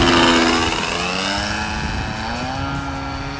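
OS Max 46 AX two-stroke glow engine of a Stinger II RC airplane in a low pass. It is loudest about half a second in, and its pitch drops as the plane goes by and climbs away.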